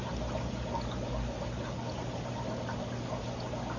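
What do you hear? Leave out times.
Aquarium filter running: steady pouring, trickling water with a low, even pump hum underneath.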